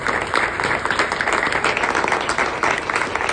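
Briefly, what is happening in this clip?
Audience applauding: many hands clapping together in a steady, continuous round.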